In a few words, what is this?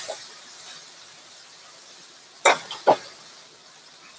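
fork in pan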